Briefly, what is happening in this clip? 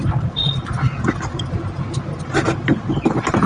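Handling noise from an opened plastic LED bulb and its small parts on a workbench: a few light, separate clicks and taps.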